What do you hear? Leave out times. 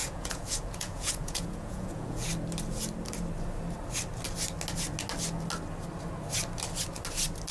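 A deck of cards shuffled and handled by hand: runs of quick card clicks and slides in bursts. Cards are turned over and laid down on the cloth.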